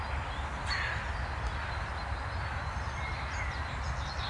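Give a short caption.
Outdoor ambience by a small river.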